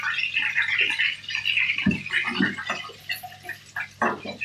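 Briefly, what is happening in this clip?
Minced pork and shrimp patties sizzling and crackling in hot oil in a frying pan, with many small pops.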